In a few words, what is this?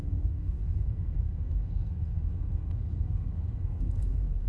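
car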